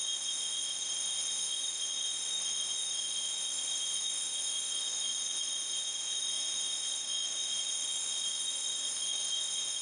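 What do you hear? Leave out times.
Roaring waterfall noise pushed through narrow EQ peaks so it rings at several steady high pitches, like a chorus of autumn insects, with a slight tremolo wobble.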